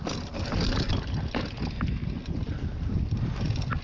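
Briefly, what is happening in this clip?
Hardtail mountain bike clattering and rattling over rocks and roots on a rough descent, with sharp clicks and knocks throughout and a steady rumble of wind on the microphone.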